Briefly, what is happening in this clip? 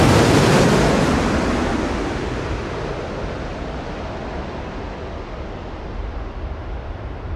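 Jet airliner's underwing turbofan engine heard from inside the cabin on the approach to landing: a rushing noise with a wavering whine.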